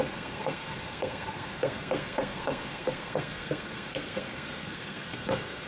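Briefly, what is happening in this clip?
Caran d'Ache oil pastel sticks tapping and dabbing on drawing paper.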